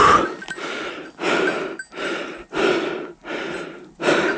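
A man panting hard, with quick, even breaths about one every three-quarters of a second, about six in all.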